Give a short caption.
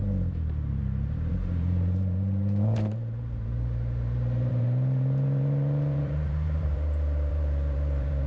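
Exhaust of a 2009 Mitsubishi Eclipse GT's 3.8-litre V6 while driving. The pitch climbs, drops and glides down again several times as the car accelerates, shifts and eases off, with short dips in loudness at the shifts.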